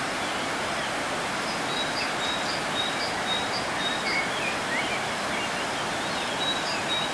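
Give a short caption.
Water rushing steadily through a dam's open sluice gates and churning down the spillway.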